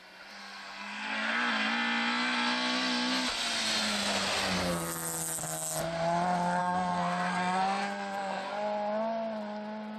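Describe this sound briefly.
A rally car approaches at full power on a snowy stage.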